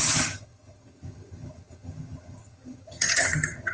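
Metal screw caps being put on and turned onto glass bottles on a wooden table: a short rush of noise at the start, faint knocks, then a cluster of sharp clicks near the end, the last one right at the close.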